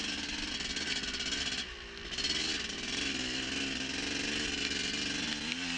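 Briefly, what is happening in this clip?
Dirt bike engine running under way, its pitch rising and falling again and again as the throttle opens and closes.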